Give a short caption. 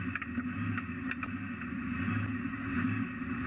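A 2,600-horsepower mega mud truck's engine running steadily, heard from inside the cab.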